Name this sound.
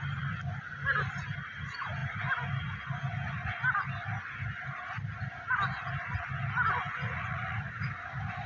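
francolin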